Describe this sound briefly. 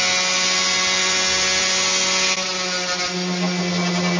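DeWalt random orbital sander running against a pressure-treated pine block, a steady motor hum under a hissy sanding noise.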